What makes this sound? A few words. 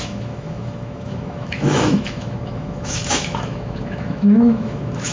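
noodle slurping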